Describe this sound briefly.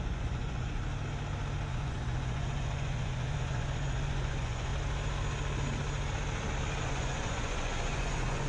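Heavy diesel truck engine running steadily while a stuck semi tractor is pulled back through mud.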